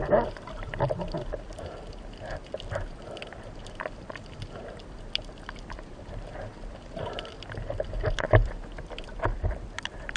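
Muffled underwater sound heard through a gun-mounted camera housing as a spearfisher glides through the shallows: water rushing past the housing with scattered small clicks and crackles. There is a louder swell of water noise and a sharp knock about eight and a half seconds in.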